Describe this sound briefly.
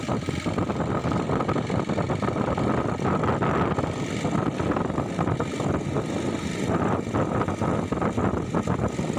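Motorcycle engine running steadily while riding, mixed with loud wind rush over the microphone.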